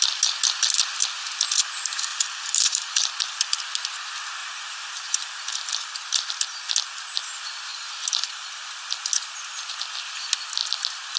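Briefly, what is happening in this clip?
Eurasian tree sparrows pecking at and cracking sunflower seeds on a feeder tray: irregular quick clicks and taps.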